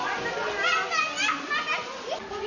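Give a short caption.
Many children's voices chattering and calling out over one another, with some adult talk mixed in.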